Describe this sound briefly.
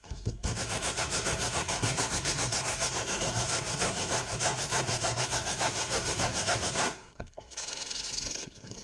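A steel wire brush is scrubbed rapidly back and forth over a sheet of 80-grit sandpaper to clear out fiberglass body filler that has balled up in the grit.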